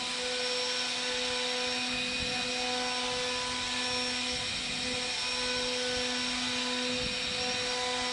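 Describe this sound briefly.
CNC router spindle running with a steady whine made of several tones while its bit cuts a groove into a wooden door panel, with a hiss of cutting noise over it.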